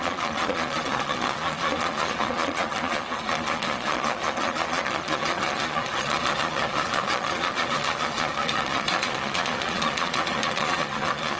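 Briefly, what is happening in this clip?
MB R900 hydraulic drum cutter on a Hitachi excavator grinding a tree stump: a steady, rapid chatter of the cutting teeth chewing wood over the excavator's running engine.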